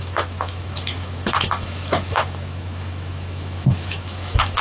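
Scattered light clicks and rustles of a toy mouse on a string being pulled and bumped across foam floor mats, with one soft thump about three and a half seconds in.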